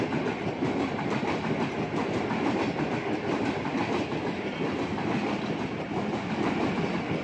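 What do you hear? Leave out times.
Passenger express coaches of a Pakistan Railways train running through a station without stopping, the wheels on the rails making a loud, steady noise.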